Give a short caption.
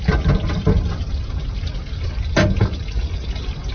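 Eggs, sausages and bacon sizzling in frying pans on a stove.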